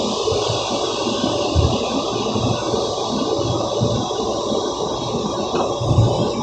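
Automatic car wash running over a car, heard from inside the cabin: a steady rush of water spray with irregular low thuds against the body, strongest about one and a half seconds in and again near the end.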